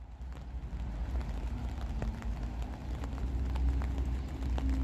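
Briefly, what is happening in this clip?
Outdoor street ambience.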